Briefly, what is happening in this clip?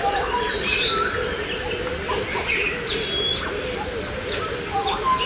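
Many small birds chirping and whistling in short, scattered calls, some sliding in pitch, over a steady low background.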